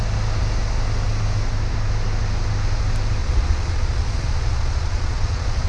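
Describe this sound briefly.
Piper Cherokee 180's four-cylinder Lycoming engine running steadily in flight, heard inside the cockpit as a low, even drone with a faint hiss of airflow above it.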